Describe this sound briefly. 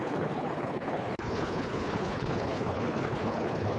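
Mountain stream rushing over rocks, a steady noise of white water.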